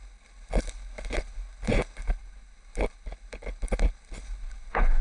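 Light clicks and plastic rustles of a trading card being slid into a rigid plastic top loader, then one loud knock near the end.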